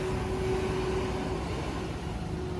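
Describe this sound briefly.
Heavy road traffic: bus and truck engines running in a steady low rumble.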